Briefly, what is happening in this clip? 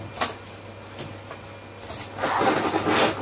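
The detached keyboard and a plastic cover panel of an Acer Aspire 4710 laptop being picked up and shuffled about: scattered plastic clicks and knocks.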